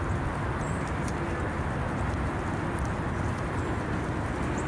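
Canada geese grazing close by, their bills plucking grass in a few faint clicks over a steady low rumble.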